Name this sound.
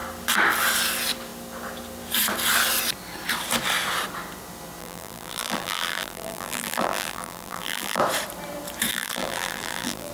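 household objects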